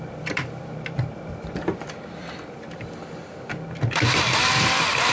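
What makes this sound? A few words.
electric screwdriver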